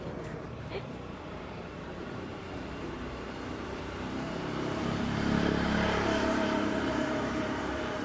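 Road traffic on a city street: a car passing close by, its sound swelling to a peak about five and a half seconds in.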